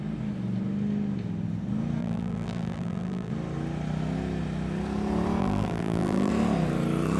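Side-by-side UTV engine revving up and down in repeated short blips as the machine crawls over a dirt mound, growing louder as it comes closer.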